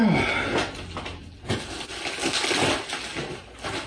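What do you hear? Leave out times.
A plastic mailer bag being ripped open and crinkled by hand.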